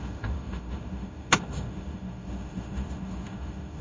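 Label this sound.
paper wrapper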